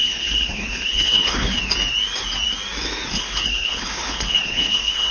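Electric hand mixer running, its beaters working through a bowl of butter that is not quite soft enough. The motor gives a steady high whine that wavers slightly in pitch.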